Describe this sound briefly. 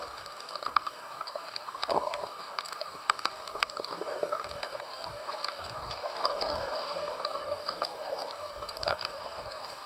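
Water sloshing and gurgling around a camera filming underwater, with many scattered sharp clicks and crackles.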